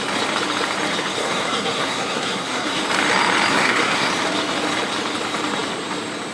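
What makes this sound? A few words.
production machine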